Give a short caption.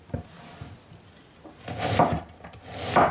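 Chef's knife slicing a white onion on a bamboo cutting board.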